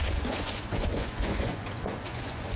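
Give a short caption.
Parcels being handled on a table.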